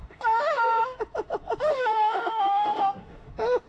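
A person's high-pitched, drawn-out wailing and whimpering cries, with a stretch of short choppy laugh-like pulses in the middle and a short cry near the end, in a mock show of being attacked by a fake crocodile.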